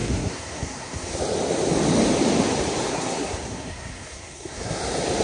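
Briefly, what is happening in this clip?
Sea surf on a pebble beach.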